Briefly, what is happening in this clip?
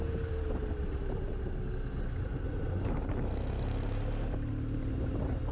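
Motorcycle engine running on the move, its revs rising and falling, under heavy wind noise on the camera microphone.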